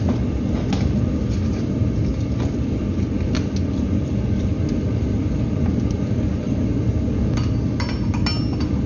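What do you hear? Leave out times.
Sparse light clinks and taps of metal tongs against the aluminium casting as it is broken out of the sand mould, over a steady low rumble.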